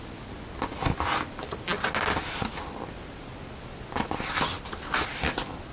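Pages of a thick album photobook being turned by hand: faint paper rustles and flicks in several short bursts.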